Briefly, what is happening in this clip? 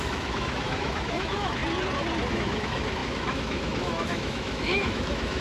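Diesel engine of a Hino concrete mixer truck running steadily while the truck is stuck in mud, with faint voices over it.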